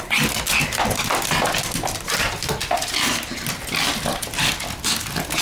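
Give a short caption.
A Yorkshire terrier scuffling with a broom on a hardwood floor: irregular brushing and scraping strokes of the broom head against the floor, mixed with the dog's claws skittering, and small dog sounds now and then.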